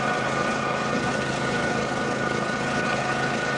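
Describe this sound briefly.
Vacuum excavator running steadily: a constant engine-and-blower drone with a steady high whine over it.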